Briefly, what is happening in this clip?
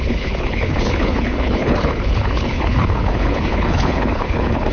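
Mountain bike ridden over rough trail.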